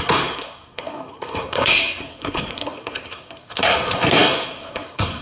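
Plastic clicks, knocks and scraping as a Samsung refrigerator's ice maker is unlatched from its top locking clip and slid forward and down out of its compartment: a sharp click about one and a half seconds in, a cluster of clicks and scraping around four seconds, and a last knock near the end.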